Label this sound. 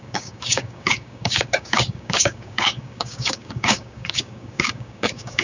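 trading cards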